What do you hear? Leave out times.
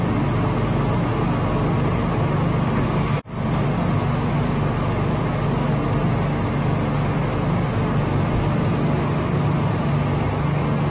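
Loud, steady vehicle noise, an even rumble and hiss that holds without change in pitch.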